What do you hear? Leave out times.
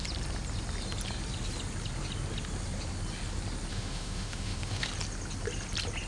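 Wetland ambience.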